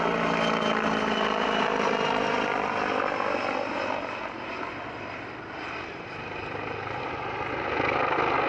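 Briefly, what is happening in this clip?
T129 ATAK attack helicopter flying past low and close, its rotor beating steadily under the whine of its twin turboshaft engines.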